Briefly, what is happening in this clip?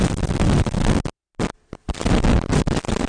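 Loud hissing static from an analog FPV video receiver's audio channel, with sharp crackling clicks.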